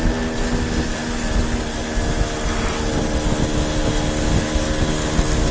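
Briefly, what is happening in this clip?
Polini-tuned small two-stroke engine running under way.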